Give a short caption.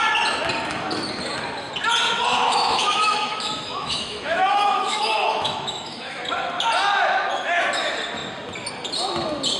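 A basketball being dribbled and bounced on a hardwood gym floor, with players and coaches shouting. The sound echoes in a large hall.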